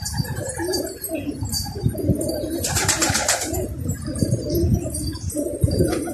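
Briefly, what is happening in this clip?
A flock of domestic pigeons cooing, many low coos overlapping throughout.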